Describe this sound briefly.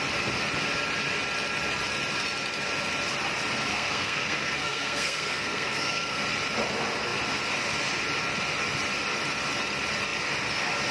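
Bridgeport CNC machining centre cutting under flood coolant: a steady mix of spindle and cutting noise with coolant spraying and splashing, and a steady high tone running through it.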